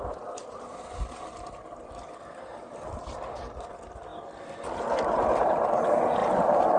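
Homemade 12-volt bucket washing machine running: water and clothes sloshing in the plastic drum as the agitator swings back and forth, the sloshing growing louder about four and a half seconds in.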